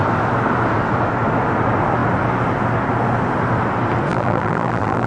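Airbus A330 airliner's jet engines at takeoff power as it climbs out, heard from below as a steady rushing noise with a low hum underneath.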